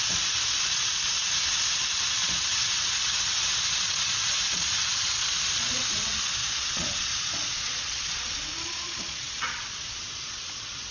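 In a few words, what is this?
frying pan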